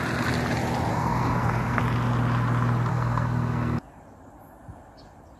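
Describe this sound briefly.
Double-stack intermodal freight train rolling past.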